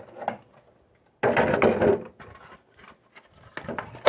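Handling noise from a 1:24 diecast truck being lifted out of its plastic packaging and set down: a loud scraping rub of under a second about one and a half seconds in, with light clicks and knocks before and after.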